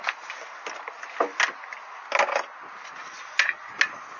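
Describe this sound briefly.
Handling noise around a scrapped car's door and stripped interior: scattered sharp clicks and knocks.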